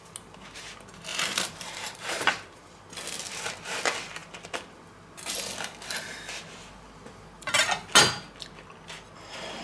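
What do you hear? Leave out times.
A chef's knife sawing through a crusty garlic baguette on a wooden cutting board in several short strokes, with clinks of a fork and plate and a few sharp knocks as the knife is set down on the board.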